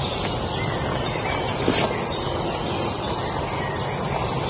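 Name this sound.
birds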